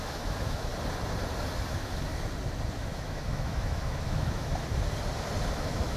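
Ocean surf breaking and foaming over rocky ledges, a steady rush of white water with no single wave standing out, mixed with wind buffeting the microphone as a low, uneven rumble.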